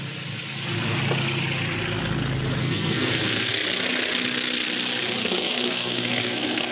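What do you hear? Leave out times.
Propeller airliner engines at takeoff power.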